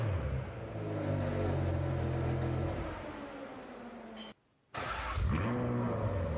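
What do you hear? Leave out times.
Ferrari V12 engines free-revving at standstill. First a Ferrari 599 GTO's V12 is blipped and its pitch falls back slowly.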